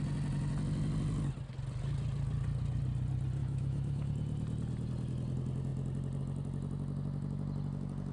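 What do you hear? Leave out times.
Motorcycle trike engine running as the rider pulls away.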